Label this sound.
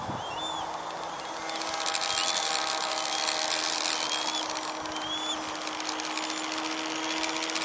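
model airplane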